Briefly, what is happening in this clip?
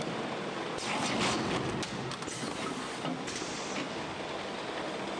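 Drop-type case packing machine running steadily.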